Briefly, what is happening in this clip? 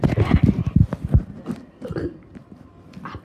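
Loud, open-mouthed chewing of crunchy lettuce close to the phone's microphone: irregular wet crunches and lip smacks.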